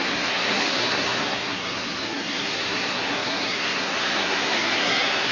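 Steady rushing of water and wind, an even noise with no distinct events.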